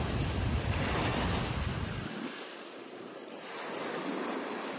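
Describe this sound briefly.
Sea waves breaking on a shore.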